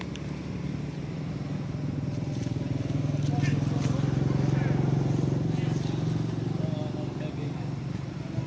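Engine of a passing motor vehicle: a low, steady hum that grows louder toward the middle and then fades away.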